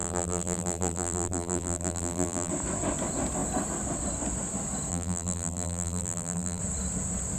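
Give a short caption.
Insects trilling in a steady, high, unbroken drone.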